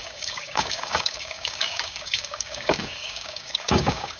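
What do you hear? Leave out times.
Water trickling and dripping from a hose into a plastic basin, with a few sharp clicks and snaps as leafy vegetables are handled on a bamboo table.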